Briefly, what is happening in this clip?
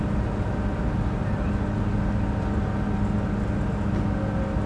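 Steady drone of the Queen of Capilano ferry's engines under way: a low hum with several steady tones above it, unchanging throughout.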